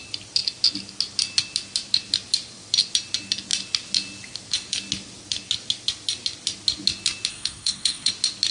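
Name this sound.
clicking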